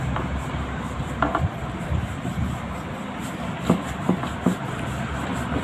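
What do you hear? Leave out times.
Red oil pastel being scribbled back and forth on paper, a steady scratchy rubbing.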